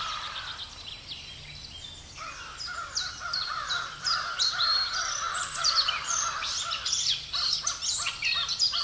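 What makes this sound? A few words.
songbird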